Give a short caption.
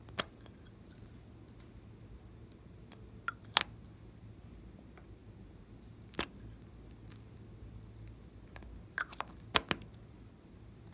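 Scattered small clicks, taps and brief scrapes from hands handling a nail-polish bottle, plastic makeup cases and slime over a glass bowl, with quiet gaps between them.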